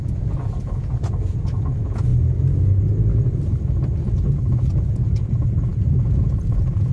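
Steady low rumble of a car driving along an unpaved dirt road, heard from inside the cabin, with a few faint clicks.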